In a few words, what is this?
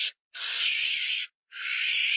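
mongoose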